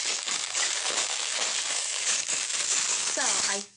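Crinkly wrapping of a mailed package being handled and torn open: a dense, continuous run of crackles and rustles.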